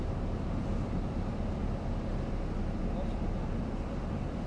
Sound on the ferry deck
6 March 2009